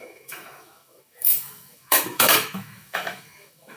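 Handling noise from a stitched blouse sleeve being moved about on the sewing table: a few sharp clicks and scrapes, the loudest about one and a half seconds in and a cluster around two and a half seconds.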